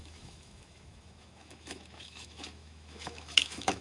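Hands handling a monstera cutting in a bucket of water, pulling at its soaked sphagnum moss: faint rustling and squishing, with a few sharp clicks and knocks near the end, the loudest about three and a half seconds in.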